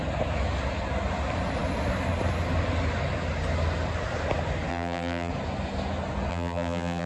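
Steady highway traffic noise from cars and heavy trucks, with a low engine rumble underneath.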